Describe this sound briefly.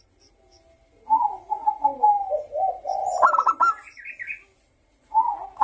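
Perkutut Bangkok zebra dove (Geopelia striata) singing continuously.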